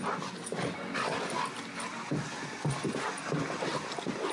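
Dogs play-wrestling: irregular scuffling with short breathy huffs and soft knocks.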